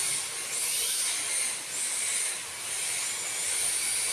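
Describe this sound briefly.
Two electric RC drift cars running on a polished tile floor.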